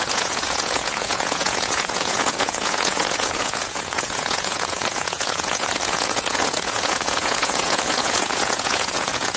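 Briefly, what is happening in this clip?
Steady rain falling on the surface of a lake, a dense patter of many small drops hitting the water.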